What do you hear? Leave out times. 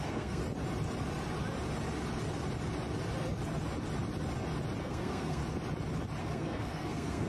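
Steady, loud rumble of a fishing trawler's engine and deck machinery, with wind on the microphone.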